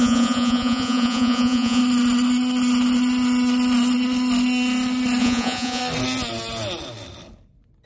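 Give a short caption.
Oscillating multi-tool running with a steady buzz as its blade cuts into a wooden board clamped in a bench vise.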